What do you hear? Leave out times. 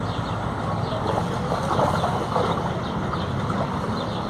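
Steady outdoor background noise.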